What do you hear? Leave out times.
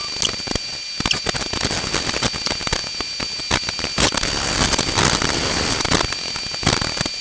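Hand-cleaning a Vernon lathe's lead screw and bed: irregular scrubbing and scraping at caked oil and dirt, with many small clicks and knocks of the tools against the metal.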